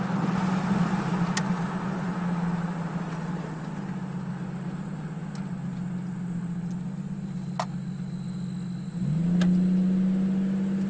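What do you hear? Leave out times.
Car engine and road drone heard from inside the cabin while driving on a highway: a steady low hum whose pitch dips and climbs back up several times, with a few faint clicks.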